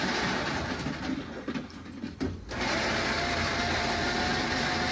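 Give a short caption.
Electric ice shaver running, a steady grinding whir with a wavering motor whine.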